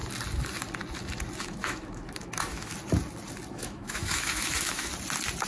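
Plastic bubble wrap crinkling and rustling as a wrapped package is handled, with a few sharp clicks scattered through it.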